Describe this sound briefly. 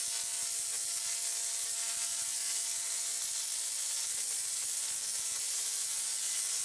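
Rotary spark gap Tesla coil running continuously, with sparks streaming off its stacked toroids: a loud, steady buzzing crackle with an even pitch that holds throughout.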